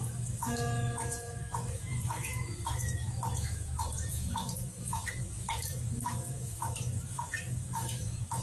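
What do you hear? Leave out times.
Water dripping from a tap into a stainless steel basin of water.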